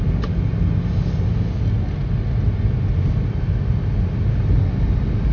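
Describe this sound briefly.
Steady low rumble of a Daihatsu Ayla's engine and tyres heard from inside the cabin while driving.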